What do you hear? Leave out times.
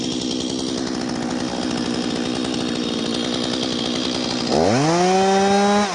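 Stihl two-stroke chainsaw running: it idles steadily between bursts of quick throttle blips.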